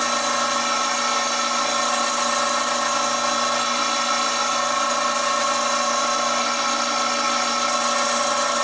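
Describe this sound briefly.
Chef's Choice Diamond Hone electric knife sharpener running: a steady motor hum with a constant whine, as a dull kitchen knife is drawn through its diamond-abrasive sharpening slots and the wheels grind the edge.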